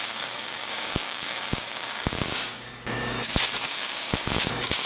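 Wire-feed (MIG) welder arc laying tack welds on steel, a steady crackling hiss. It stops for a moment just before three seconds in and starts again, slightly louder, for a second weld.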